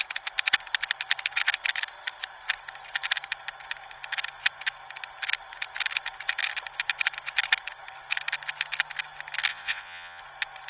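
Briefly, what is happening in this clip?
Traxxas TRX-4 Sport RC crawler driving over dry leaves, heard from a camera on the truck: a steady electric motor and gear whine that rises and falls in pitch, with constant crackling and clattering from leaves under the tyres and the rattling chassis.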